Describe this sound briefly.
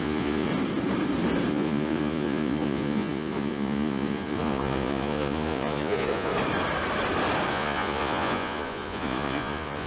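Electric-hauled freight trains passing at speed close by, the wagons rumbling and clattering over the rails.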